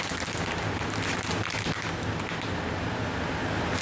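Clear plastic bags of water-cooling compression fittings crinkling as they are handled, a run of sharp crackles that thins out over the last second or so.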